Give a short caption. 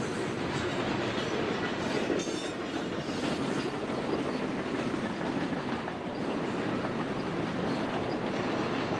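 Freight train cars rolling steadily past, steel wheels clicking over rail joints over a continuous rolling rumble.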